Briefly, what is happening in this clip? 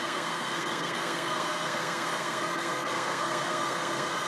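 Reel loader truck's engine and hydraulic system running steadily, a constant hum with a whine, as the hydraulic arms lift a loaded cable reel.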